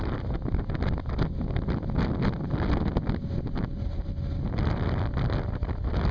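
Loud, gusty wind noise on the microphone of a camera riding on a moving motorcycle, with the motorcycle running underneath it.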